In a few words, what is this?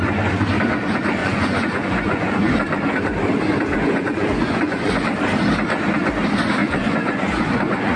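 passenger train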